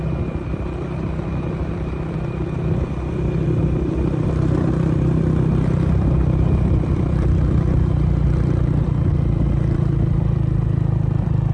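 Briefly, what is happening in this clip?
Motorcycle engine running steadily while riding, with wind and road noise.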